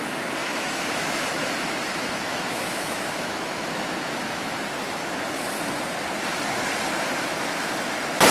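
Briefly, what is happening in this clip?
Rushing floodwater of a river swollen with spring snowmelt: a steady noise of fast-flowing water.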